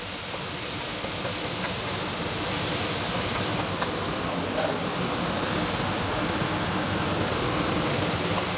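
Onion-and-spice masala sizzling steadily in hot oil in a nonstick wok, just after a little water has gone in, while a wooden spoon stirs it. The sizzle starts suddenly at the outset.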